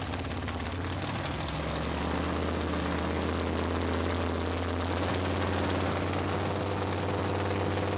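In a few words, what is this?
car engine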